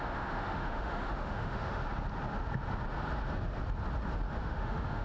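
Steady road and wind noise from a car driving at highway speed.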